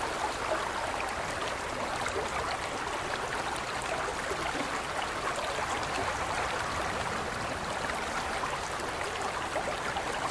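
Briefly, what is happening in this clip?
Gentle stream running steadily: an even rush of flowing water with faint scattered splashes and trickles.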